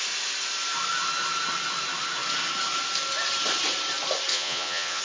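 Robot vacuum cleaner running: a steady whirring hiss with a thin steady high whine, and a few light knocks in the second half.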